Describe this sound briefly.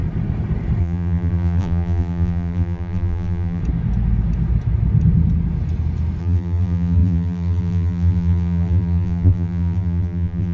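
Low car engine rumble at road speed in traffic, heard from inside a following car, with several brief swells of passing vehicles going by.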